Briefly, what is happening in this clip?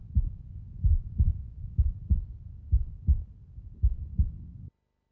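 A heartbeat.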